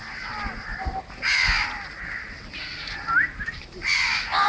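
Crows cawing: harsh calls about one and a half seconds in and a pair of them near the end, with a short rising chirp a little after three seconds.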